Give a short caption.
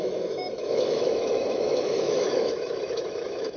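Sound module of a radio-controlled MAN truck playing a diesel engine running.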